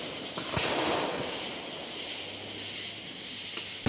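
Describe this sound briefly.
Aerial fireworks shells bursting.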